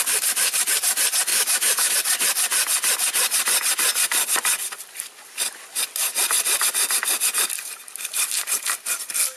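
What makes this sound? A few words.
hand saw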